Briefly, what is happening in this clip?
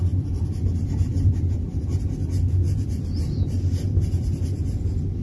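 Black coloured pencil scratching steadily across paper as it shades in shadows, over a steady low hum.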